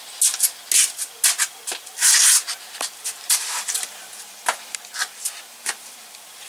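Close rustling and light clicks, irregular and handled-sounding, with a longer rustle about two seconds in.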